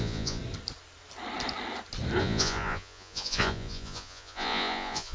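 Computer keyboard being typed on: scattered key clicks in short runs.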